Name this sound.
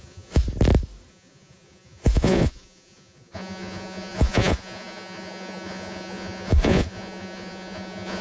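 welder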